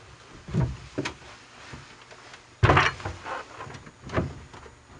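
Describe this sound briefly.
An uneven string of about eight knocks and clunks, as of something being handled or a panel or door being worked.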